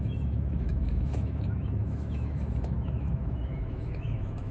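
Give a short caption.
Outdoor ambience: a steady low rumble with faint, scattered bird chirps.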